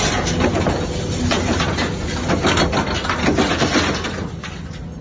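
Scrap metal released from a hydraulic scrap magnet clattering and clanging into a steel roll-off bin, many rapid impacts for about four seconds, then stopping. Under it the excavator's diesel engine runs steadily.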